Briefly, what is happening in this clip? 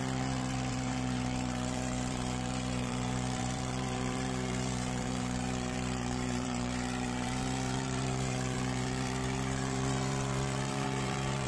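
New Holland tractor's diesel engine running steadily at a constant speed under load, pulling through soft soil.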